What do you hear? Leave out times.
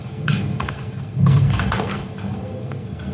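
Computer keyboard being typed on in short, irregular runs of keystrokes with pauses between them, over a faint steady hum.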